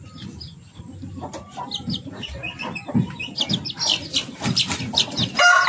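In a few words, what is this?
rooster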